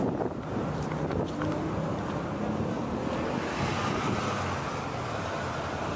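Road traffic from a line of cars on a busy street, a steady rush of engines and tyres, with wind buffeting the microphone.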